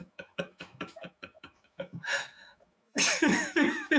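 A man laughing hard. First comes a quick run of short, breathy, near-silent laugh pulses, then, after a brief pause, a louder burst of voiced laughter near the end.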